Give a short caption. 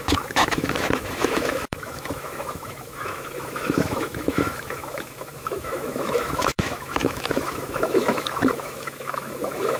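Water lapping and sloshing against a plastic kayak hull, with irregular sharp knocks and small splashes.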